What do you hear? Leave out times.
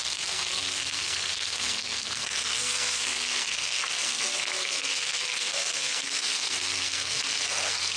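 Food sizzling loudly in hot oil in a pan while it is stirred.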